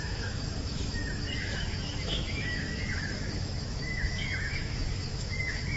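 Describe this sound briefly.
Outdoor ambience: a steady high-pitched insect drone.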